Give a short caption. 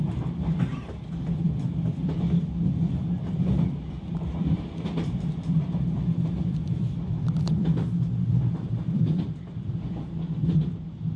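Enshu Railway electric train running, heard from inside the car.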